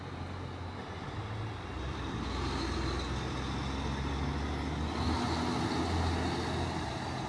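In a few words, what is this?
truck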